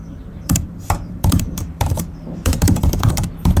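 Typing on a computer keyboard: a short pause, then quick runs of keystroke clicks in uneven bursts.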